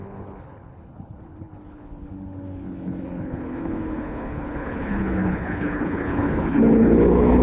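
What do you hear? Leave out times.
Audi S5 with an AWE Tuning aftermarket exhaust accelerating past. The engine note builds steadily.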